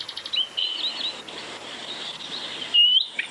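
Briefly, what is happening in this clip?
Several songbirds chirping, whistling and trilling in woodland, calls overlapping throughout.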